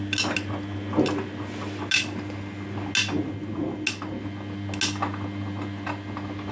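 Front-loading washing machine turning its drum through the wash phase, with a steady motor hum. Sharp clicks come about once a second, from the hard fittings of the jackets and jeans knocking against the drum as it turns.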